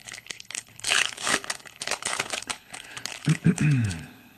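Wrapper of a 2015 Topps Update baseball card pack being torn open and crinkled by hand, a dense run of crackles. Near the end comes a brief low sound that falls in pitch.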